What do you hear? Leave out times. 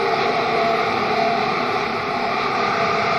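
Steady engine drone of a motorcycle running close behind a group of racing cyclists on a fast descent, with faint held engine tones in it.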